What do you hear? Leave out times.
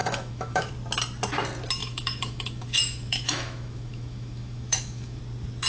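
Metal spoon clinking and scraping against a glass mixing bowl as powdered sugar is tipped and scraped out into a stand mixer bowl: about nine irregular sharp clinks, each with a short ring.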